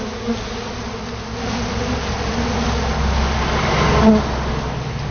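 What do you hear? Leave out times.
A crowd of honeybees buzzing at an open sugar-syrup jar feeder, a steady hum whose pitch wavers as individual bees fly close past the microphone.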